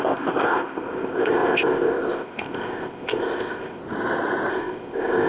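A man breathing heavily close to the microphone, in noisy swells about once a second, with a few sharp metal clicks as tools are taken from a socket set case.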